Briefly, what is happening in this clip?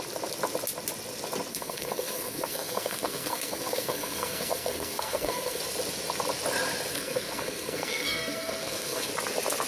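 Chicken soup boiling hard in a pot over a wood fire: a steady bubbling, with scattered small clicks and taps.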